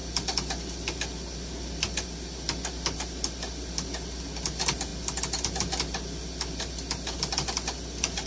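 Key presses on a computer keyboard: scattered single clicks with quick runs of taps about halfway through and near the end, as a date is typed into the computer. A faint steady low hum sits underneath.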